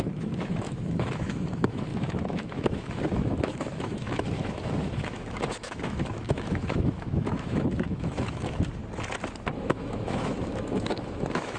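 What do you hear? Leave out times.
A snow brush sweeping and knocking a crust of ice and snow off a pickup truck's hood and windshield: a dense run of quick scrapes, knocks and breaking ice slabs, over steady wind noise.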